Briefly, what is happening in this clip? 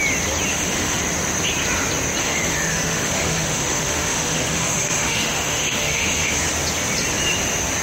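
Outdoor ambience of birds calling and chirping.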